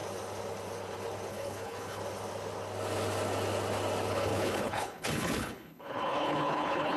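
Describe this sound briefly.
A metal-cutting bandsaw running with a steady hum while it cuts a stainless steel bar.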